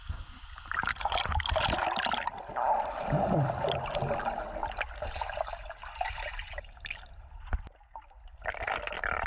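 Pool water splashing and gurgling around a camera as it is dunked, then muffled bubbling heard from underwater, then a second burst of splashing near the end as the camera and swimmer break the surface.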